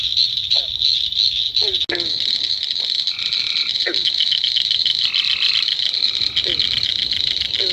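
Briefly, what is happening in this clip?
Frogs calling at a pond at night.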